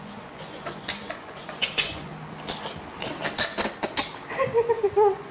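Irregular sharp clicks and knocks as the hard plastic toy crocodile and the bedding are handled by a baby monkey. Near the end comes a short, wavering vocal sound.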